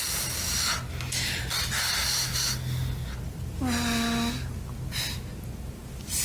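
A young woman's breathy exhales and sighs, then a short closed-mouth hummed "mm" about four seconds in and another right at the end, over a steady low background hum.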